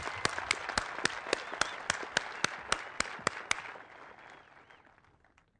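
Audience applauding, with some close, sharp individual claps standing out in the clapping. The applause dies away over the last two seconds.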